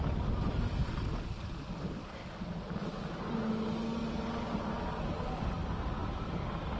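Low, fluctuating rumble of wind buffeting the microphone as the camera is carried along a dirt trail, with a faint steady drone in the middle.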